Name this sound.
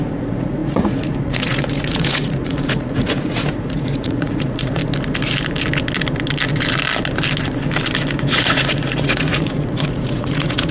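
card pack wrapper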